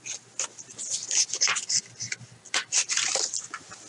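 Clear plastic card sleeve and rigid toploader rustling and scraping as a trading card is slid into them: a run of faint, irregular crinkles and scrapes, the strongest a little before and after the middle.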